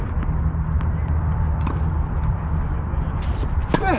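Tennis balls struck by racquets during a rally: sharp pops with a lighter tap between them, the loudest hit near the end, followed by a short sound dropping in pitch. A steady low rumble lies underneath.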